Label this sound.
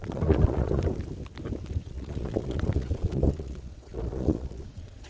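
wind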